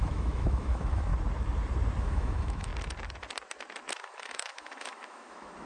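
Wind buffeting the microphone: a heavy low rumble that drops away about three seconds in, leaving a fainter hiss with a scatter of sharp crackles.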